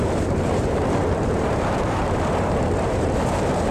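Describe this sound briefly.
Loud, steady wind rush on the microphone from a motorcycle at highway speed, with the motorcycle's engine and road noise running underneath.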